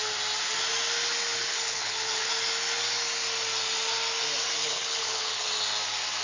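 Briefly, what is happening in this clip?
Electric angle grinder running steadily with a 200-grit resin diamond dry polishing pad, dry-grinding a marble floor.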